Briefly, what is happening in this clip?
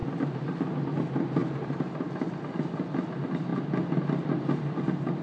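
Drumming and the shaking of many dancers' ankle rattles in an Aztec-style dance, a dense, steady, rattling beat that echoes around a large indoor arena.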